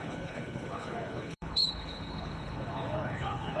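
Indistinct voices of players and a coach on a sports field, with a short, high whistle-like tone about two seconds in.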